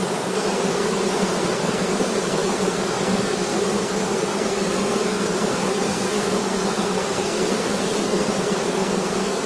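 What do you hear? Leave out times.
Steady, dense buzzing of a large honeybee swarm as thousands of bees walk into a hive box after a swarm capture.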